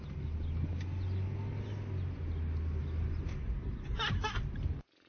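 Car engine and road noise heard from inside the cabin: a steady low rumble, with a brief voice near the end, before it cuts off suddenly about five seconds in.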